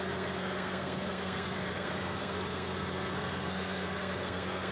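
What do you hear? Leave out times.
Truck-mounted borehole drilling rig running steadily while drilling: its engine gives a loud, unchanging low hum.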